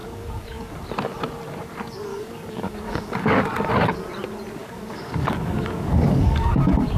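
Honeybees buzzing with a steady hum around an open hive, while a wooden comb frame is lifted and handled with scattered clicks and knocks. Near the end, rustling and knocks of handling grow louder as the cloth cover goes back over the frames.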